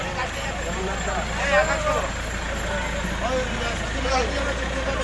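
Several people talking at once at a distance, over the low steady rumble of an idling car engine that stops about five seconds in.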